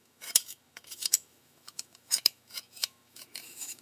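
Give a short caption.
Bora magnetic-lock combination square being adjusted by hand: its stainless steel rule slides and clicks in the cast zinc head, giving a scattered series of short, light metallic clicks and scrapes.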